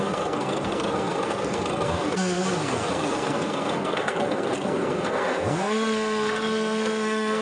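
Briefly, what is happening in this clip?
Electric log splitter's motor running with a pitched hum, its note repeatedly sagging and recovering as it takes the load of each log being split; the hum fades between stretches of work.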